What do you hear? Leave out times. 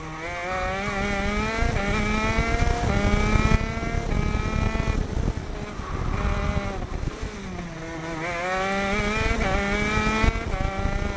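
125cc two-stroke KZ shifter kart engine on a CRG KZ10, heard onboard at racing speed. The revs climb in steps as it shifts up through the gearbox.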